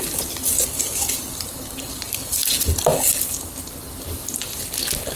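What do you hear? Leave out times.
Wet food being mixed and handled in a kitchen, with scattered clicks and knocks of utensils and a bowl.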